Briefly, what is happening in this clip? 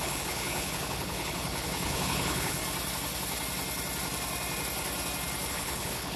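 Engine-driven homemade bandsaw mill running steadily, its band blade sawing lengthwise through a teak log.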